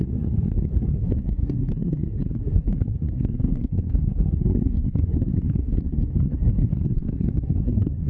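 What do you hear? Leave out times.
Motorcycle riding at a steady speed, its engine running under a steady rumble of wind on the microphone of the bike-mounted camera.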